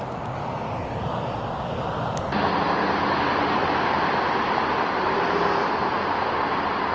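Steady background ambient noise, first as picked up by a lavalier mic alone, then, after a sudden switch about two and a half seconds in, as reproduced through the Poltact PTH-V2 headset's ambient hear-through microphones. Through the headset it becomes a little louder and stronger in the midrange, with the highest treble cut off.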